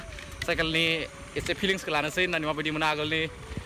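A man talking in short phrases, with a steady low rumble underneath.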